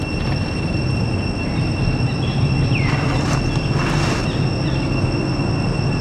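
Insects droning steadily at a high, even pitch, with a brief noisy burst about halfway through.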